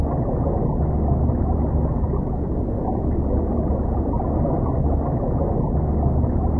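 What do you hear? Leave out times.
Steady, muffled low rumble of underwater ambience picked up by a camera submerged beneath lake ice, with no distinct events.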